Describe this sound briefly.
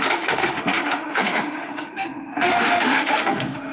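JCB backhoe loader digging with its backhoe arm: the engine runs steadily under irregular clanks and knocks from the bucket and boom linkage.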